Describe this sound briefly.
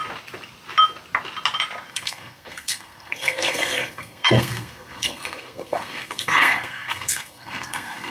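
Chopsticks and spoons clicking and scraping against ceramic bowls during a meal, with short bursts of chewing and slurping between the clicks.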